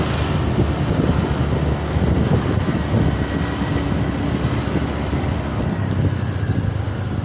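Wind rumbling on the microphone of a moving Honda Scoopy scooter, over the steady run of its small engine and road noise.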